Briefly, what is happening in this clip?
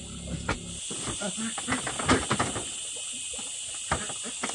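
Steady high-pitched insect chorus.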